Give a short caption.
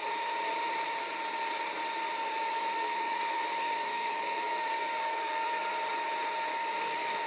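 CNC milling machine running steadily.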